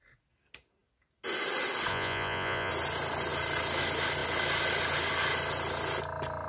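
Airbrush spraying paint in one long, steady hiss that starts suddenly about a second in and stops about six seconds in, over the steady hum of the air compressor, which runs on briefly after the spray ends and then cuts off.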